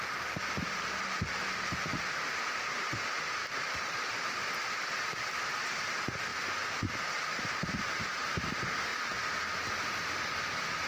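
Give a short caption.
Heavy rain falling steadily, a dense even hiss.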